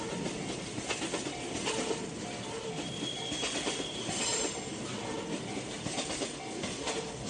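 A freight train of JR Freight container flatcars rolling past, steel wheels rumbling and clattering over the rail joints, with a brief high wheel squeal about three seconds in.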